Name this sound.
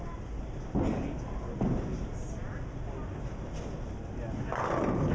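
bowling pins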